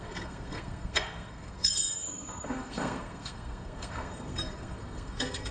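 Metal hand tools and suspension parts clinking during coilover work at a car's front wheel: several sharp clinks, one about two seconds in ringing briefly. Under them is a steady low rumble.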